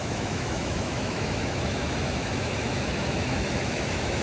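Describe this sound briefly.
Steady rush of a mountain stream and a small waterfall.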